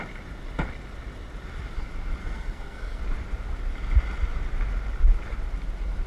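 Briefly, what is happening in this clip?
Sailboat under way: water rushing along the hull, with wind rumbling unevenly on the microphone.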